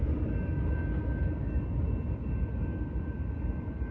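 Low rumble of a long BNSF double-stack container train receding into the distance, slowly fading, with a faint steady high ringing tone.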